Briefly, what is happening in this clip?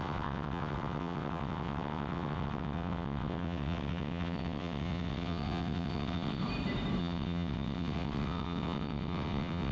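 Town-square street ambience: a steady low rumble of traffic.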